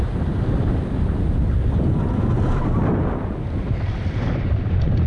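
Wind buffeting the microphone of a camera on a moving bicycle: a steady low rush of noise.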